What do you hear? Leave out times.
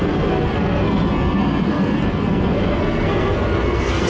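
Steady loud roar of an airliner in flight heard inside the cabin lavatory.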